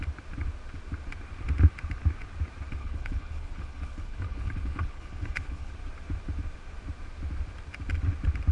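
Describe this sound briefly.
Low wind rumble on a handlebar-mounted camera, mixed with the rattle and scattered knocks of a mountain bike riding over rough, cracked pavement.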